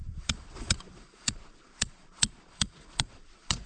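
A tent stake being hammered into the ground: a steady run of sharp taps, about two a second.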